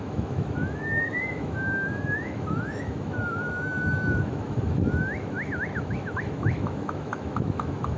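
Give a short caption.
Indian ringneck parrot whistling a string of clear notes.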